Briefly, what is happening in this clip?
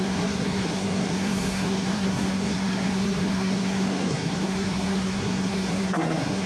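Steady machine hum, a low pitched drone with overtones.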